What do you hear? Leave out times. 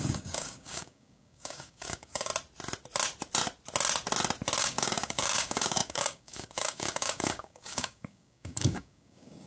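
Toy handsaw's plastic teeth rasping back and forth across a toy plank in quick strokes, with a few knocks of the plastic parts being handled before and after.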